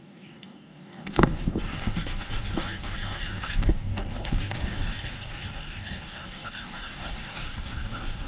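Baitcasting reel being cranked to bring a lure back in, its gears whirring close to the microphone with handling knocks. It starts abruptly about a second in and runs on steadily.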